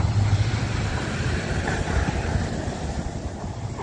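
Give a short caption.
Large classic sedan's engine under throttle as it pulls away with its rear wheels spinning in the snow.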